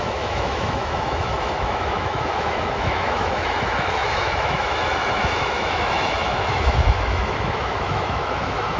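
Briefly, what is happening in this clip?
Container freight train's wagons rolling past, a steady rumble of wheels on the rails.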